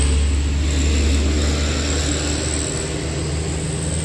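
A heavy truck's diesel engine running with a steady, loud low drone that eases slightly after about three seconds, with a thin steady high whine above it.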